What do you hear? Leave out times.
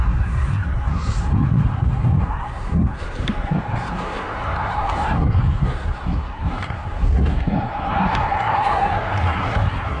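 Wind buffeting the camera's microphone in uneven gusts, with footsteps on dry mowed grass.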